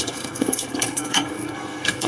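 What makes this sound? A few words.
spoon and pot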